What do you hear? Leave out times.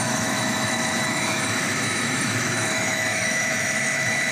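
Aircraft turbine engine running on the ground.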